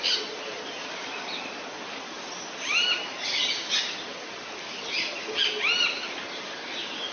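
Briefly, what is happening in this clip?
Small green parakeets calling.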